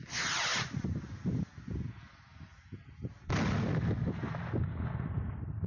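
Firework rocket launching with a sudden loud whoosh about half a second in, its hiss fading as it climbs. About three and a half seconds in it bursts with a loud bang that rumbles on and dies away slowly.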